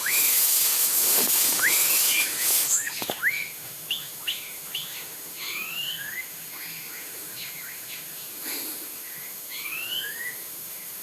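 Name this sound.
footsteps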